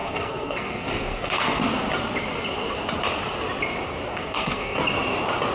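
Badminton play: sharp racket hits on the shuttlecock about a second or so apart, with short high squeaks of shoes on the court over a low, even arena background.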